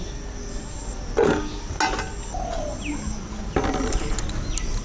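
Two sharp knocks about half a second apart, the first the loudest, then lighter clicks and handling noise near the end. A dove coos once in the background, over a faint, high, on-and-off insect trill.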